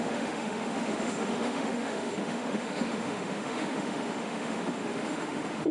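Trawler's engine running steadily, heard on deck with wind and sea noise. A brief thump comes about five and a half seconds in.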